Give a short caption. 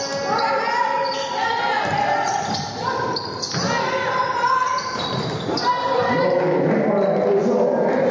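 A basketball being dribbled and bouncing on a hardwood court during play, with voices calling out, all echoing in a large, near-empty sports hall.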